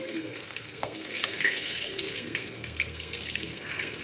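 Fish pieces frying in hot oil in a kadhai, a steady crackling sizzle, with a light knock about a second in.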